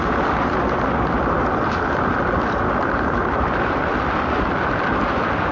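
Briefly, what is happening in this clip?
DN ice boat sailing at speed over the ice, heard from on board: a loud, steady, unbroken rushing noise of the runners on the ice and the moving air.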